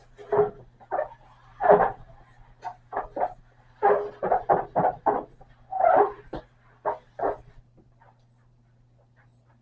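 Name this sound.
sponge scrubbing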